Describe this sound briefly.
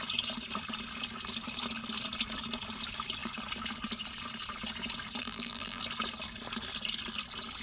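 Rainwater running along a shallow stone-lined roadside gutter and into a storm drain grate.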